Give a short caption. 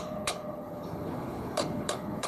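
Mallet blows on the front brake rotor and hub of a 1993 Ford F-150 4x4, knocking the rotor loose.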